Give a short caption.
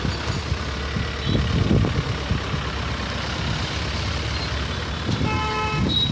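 Steady road-traffic noise.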